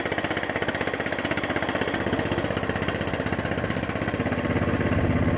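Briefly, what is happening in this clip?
Single-cylinder engine of a homemade iron-wheeled rice-field cultivator running steadily as it works the field.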